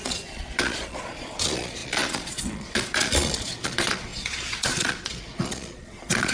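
Crisp, hollow air-fried pani puri shells tapping and clicking as they are picked out of an air fryer basket and set down on a tray: a dozen or so light, irregular ticks.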